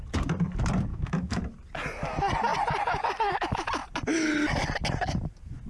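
A series of knocks and low thumps as a landing net and a thrashing barramundi bang against an aluminium boat hull, thickest in the first two seconds.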